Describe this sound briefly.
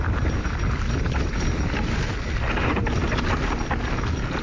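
A mountain bike rattling down a rocky, overgrown singletrack, with wind rushing over the camera microphone and brush scraping past the bars.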